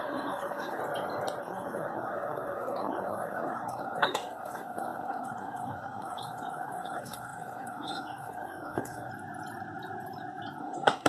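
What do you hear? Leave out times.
Chicken stew simmering in its thick sauce, bubbling steadily, with occasional clinks of a spoon against the pan.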